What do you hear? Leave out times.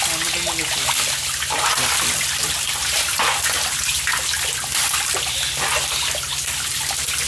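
Wet splashing and slapping of a crowd of live deshi catfish thrashing in shallow water, irregular and continuous.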